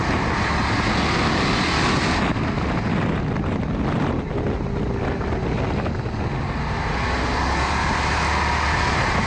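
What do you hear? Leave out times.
Ford Crown Victoria race car's V8 engine running hard at race speed, heard from inside the cockpit with wind and road noise.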